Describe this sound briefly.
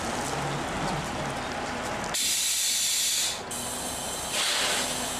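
Heavy diesel truck with dump semi-trailer running.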